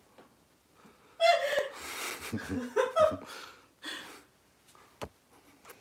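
A man laughing: a loud burst of about two seconds, then a shorter breathy laugh, followed by a single sharp click.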